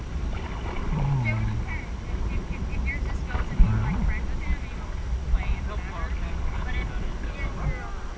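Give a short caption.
Indistinct voices of people in a river raft, coming in short scattered snatches over a steady low rumble.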